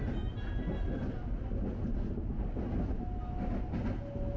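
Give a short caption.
KRL Commuter Line electric commuter train running, a steady low rumble.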